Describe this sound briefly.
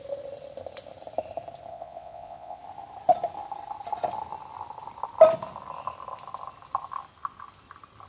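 Freshly boiled coffee being poured in a slow stream into a container.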